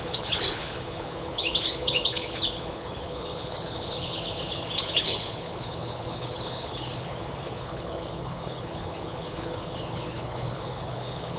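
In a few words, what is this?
songbird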